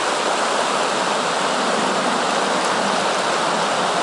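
Shallow, rocky river running over a riffle, a steady rushing of water.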